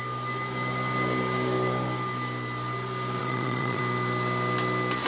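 Kirby Classic III upright vacuum cleaner running on carpet: the motor and its metal fan give a steady, ear-piercing high-pitched whine over a low hum, turning rougher and noisier near the end. The owner takes the high-pitched tone as unlike a Kirby and a sign that something is not quite right with this machine.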